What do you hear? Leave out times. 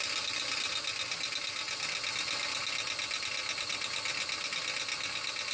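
Ryobi 18-volt cordless drill running steadily at part trigger, spinning a rusted 5/16-inch carriage bolt against a hand-held hacksaw blade. The motor and gearbox whine and the blade rasps through the bolt's threads.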